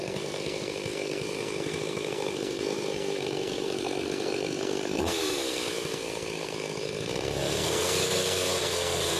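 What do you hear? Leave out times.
Stihl MS 381 two-stroke chainsaw with a 36-inch bar running at idle.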